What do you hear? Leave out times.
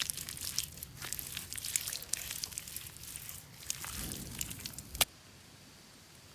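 Bare hands pressing, squeezing and patting wet mud into the wall of a mud stove: dense, irregular wet squelching and crackling.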